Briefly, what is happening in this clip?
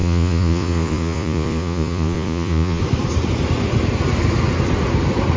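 Motorcycle engine running under way, with wind and road noise from the rider's seat, beside heavy truck traffic.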